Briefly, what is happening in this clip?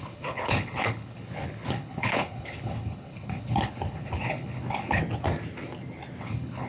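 Alabai (Central Asian Shepherd) puppy chewing and gnawing on a piece of raw meat.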